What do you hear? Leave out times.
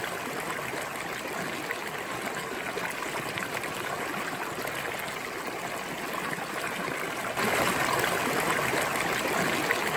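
Mountain stream rushing over granite boulders and bedrock: a steady, even hiss of flowing water.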